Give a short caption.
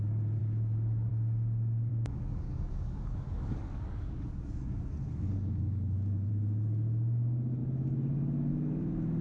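Straight-piped Dodge Challenger R/T's 5.7-litre HEMI V8, heard from inside the cabin. It holds a steady low note.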